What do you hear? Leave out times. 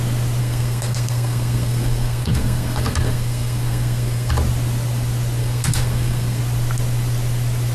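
Irregular, faint clicks of a computer mouse and keyboard while dimensions are placed in a CAD sketch, over a steady low hum.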